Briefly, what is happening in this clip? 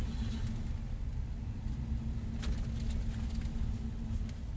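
Pickup truck heard from inside the cab while driving slowly: a steady low engine and road rumble with a faint steady hum.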